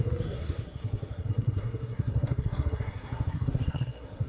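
Royal Enfield Meteor 350's single-cylinder engine running as the motorcycle is ridden, its level rising and falling.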